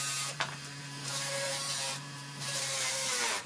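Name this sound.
bench grinder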